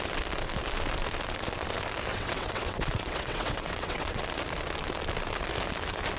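Steady rain, an even hiss with scattered irregular ticks of drops, over a low steady rumble.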